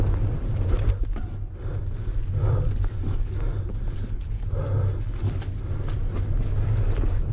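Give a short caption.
Mountain bike descending a leaf-covered dirt singletrack, heard from a helmet-mounted camera: a heavy low rumble of wind on the microphone, the tyres rolling over dirt and leaves, and frequent rattles and knocks from the bike over bumps.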